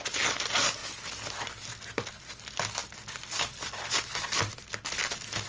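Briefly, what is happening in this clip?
Hands peeling packing tape off and tearing open a padded paper mailer.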